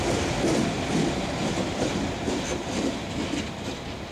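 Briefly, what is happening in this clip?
Freight train passing.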